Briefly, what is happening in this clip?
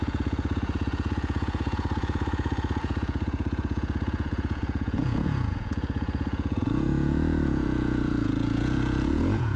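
KTM 350 XC-F's single-cylinder four-stroke dirt bike engine being ridden, revving up and down with the throttle.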